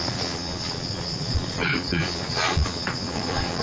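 Crickets chirping in a steady high trill, with a few brief knocks about two seconds in.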